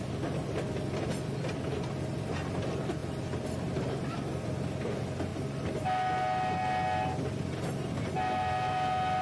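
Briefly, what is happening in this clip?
Small tourist train running along its track, heard from on board: steady engine and wheel noise throughout.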